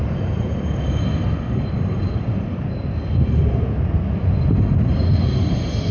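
R142 subway train running on an elevated steel structure: a steady low rumble with thin high-pitched wheel squeal that grows stronger about five seconds in.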